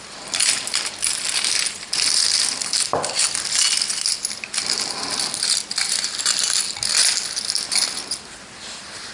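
A pile of metal jewelry (chains, earrings and bead necklaces) clinking and rattling irregularly as hands rummage through it, with one sharper knock about two and a half seconds in; the jingling dies down near the end.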